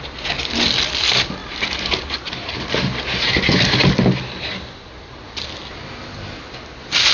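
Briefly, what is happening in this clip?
Clear plastic bag crinkling and molded-pulp packing trays rubbing and knocking as they are handled, in irregular bursts with a few sharp knocks.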